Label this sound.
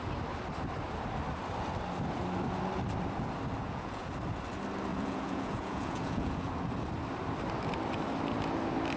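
fireworks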